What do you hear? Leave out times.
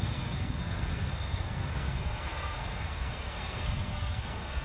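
Amtrak Surfliner passenger train passing, a steady rumble of the cars rolling by, with faint high-pitched tones at times.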